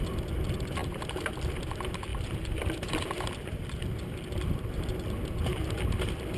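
Mountain bike ridden fast over a dirt singletrack: wind rumbling on the camera's microphone with the tyres and bike rattling over the bumps, and a few sharp clicks.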